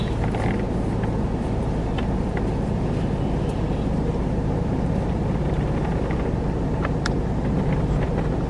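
Steady low hum inside a car, with a few faint clicks near the end.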